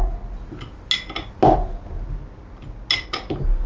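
A steel spanner clinking and knocking against the tight, Loctited brass fitting of a pressure-washer trigger gun as it is worked loose: a handful of sharp metal clinks in small clusters, the loudest knocks at the start and about one and a half seconds in.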